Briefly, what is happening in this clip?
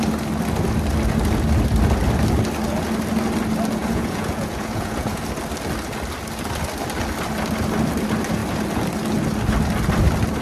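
Steady hiss and splash of water spray and churning sea along the hull of a pole-and-line tuna boat, with a boat engine humming steadily underneath.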